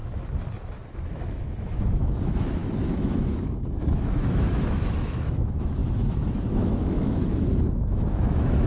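Wind rushing over an action camera's microphone together with a snowboard's edges scraping over groomed snow as the rider carves downhill. The rushing noise grows louder about two seconds in, with brief lulls in the hiss three times.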